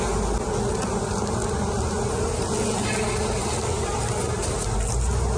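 A swarm of honeybees buzzing steadily around an opened hive as its top box is lifted off.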